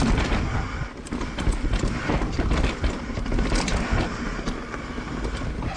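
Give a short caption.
Propain Spindrift AL 29 mountain bike descending a dirt trail at speed: tyres rolling and scrabbling on dirt and roots, with frequent rattles and knocks from the bike over the bumps, over a steady low rumble of wind on the camera.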